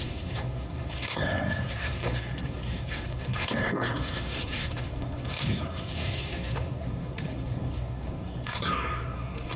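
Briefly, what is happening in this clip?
Kitchen scissors snipping garlic scapes over a stainless steel bowl.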